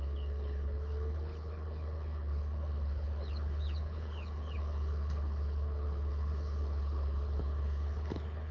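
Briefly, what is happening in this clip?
Caterpillar tracked hydraulic excavator working loose soil, its diesel engine running steadily with a wavering whine over a deep drone.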